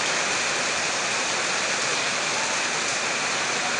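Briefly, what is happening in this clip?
Steady rain falling on roofs and the street, an even hiss of rain.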